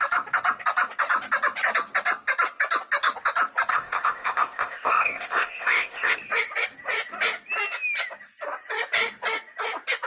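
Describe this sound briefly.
Chukar partridge calling.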